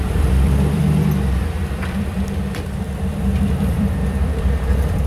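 Jeep Wrangler YJ engine working at low speed as the lifted Jeep crawls over boulders, rising and easing as the driver feeds throttle, with a couple of brief knocks a little past one and a half seconds in.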